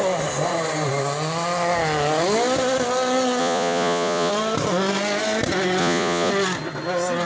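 Turbocharged four-cylinder World Rally Car engine revving hard through a hairpin, its pitch rising and falling again and again with throttle and gear changes. Near the end the sound briefly dips before a second rally car's engine is heard.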